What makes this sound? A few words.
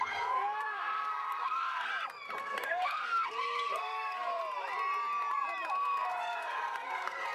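baseball bat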